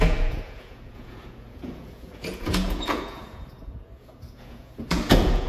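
A closet door being handled: a thud just after the start, the door opening about two and a half seconds in with a brief squeak, and a louder thud near the end as it is shut.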